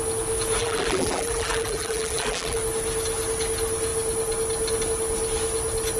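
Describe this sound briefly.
A lathe running at a steady speed with a resin globe spinning on it.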